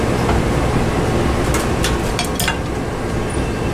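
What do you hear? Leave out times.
Busy kitchen noise: a steady low hum with scattered sharp clinks of dishes and utensils.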